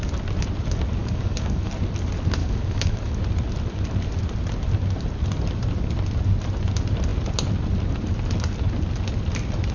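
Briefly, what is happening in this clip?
Wood fire crackling, with irregular sharp pops and snaps over a steady low rumble, and light rain as a soft background hiss.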